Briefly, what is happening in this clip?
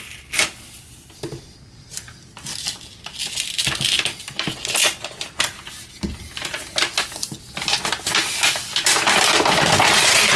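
Brown kraft wrapping paper being slit, torn and folded back off a parcel.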